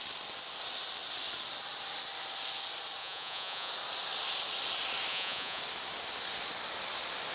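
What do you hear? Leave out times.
Foam cannon spraying thick car shampoo foam: a steady hiss of spray.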